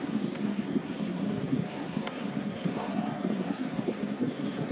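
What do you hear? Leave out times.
A steady low mechanical hum, like a motor running, with a faint steady tone above it and a few light clicks.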